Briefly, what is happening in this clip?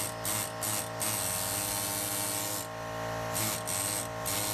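Pneumatic gasket scraper triggered in many short bursts of hissing air, knocking old gasket material off the Ford 302 V8 block's water pump mounting face.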